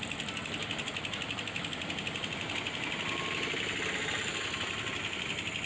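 Rapid, evenly spaced mechanical ticking, like a ratchet or small machine.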